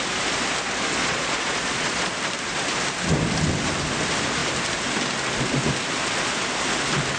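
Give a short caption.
Hailstorm: hail and heavy rain pelting down as a dense, steady hiss.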